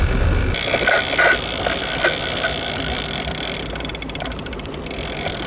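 Boat noise: a low engine rumble that cuts off suddenly about half a second in, then a steady hiss with a few sharp clicks and knocks.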